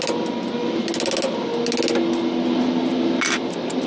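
Hammer tapping a screwdriver against the steel front axle knuckle of a Kubota B7500 tractor, driving off the old seal sleeve: short runs of quick light metal taps about once a second, then a single sharper strike near the end.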